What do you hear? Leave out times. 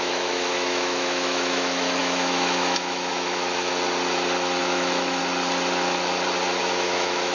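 Homemade wire-stripping machine running: its electric motor and worm-gear reducer hum steadily with several steady tones while a thick 500 MCM cable is pulled through the cutting wheel.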